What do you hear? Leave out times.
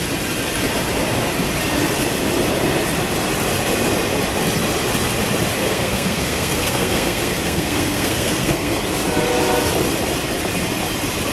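Norfolk Southern RoadRailer freight train.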